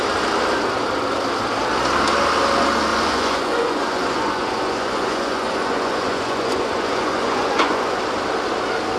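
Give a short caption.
Earthmoving machinery working: an excavator, a tractor and dump trucks run steadily, with scattered metallic clanks and an intermittent high squeal.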